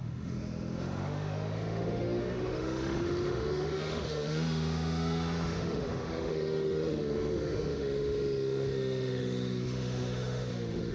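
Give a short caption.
Pit bike engine under hard throttle on a lap of a track. Its pitch climbs as the rider accelerates out of each corner.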